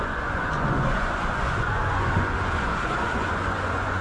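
Steady rush of water running down a waterslide's flat runout channel.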